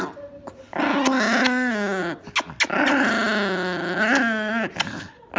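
Chihuahua snarling with its teeth bared: long, wavering growl-whines, one about a second long and one about two seconds long, with a short one at the start and another beginning near the end.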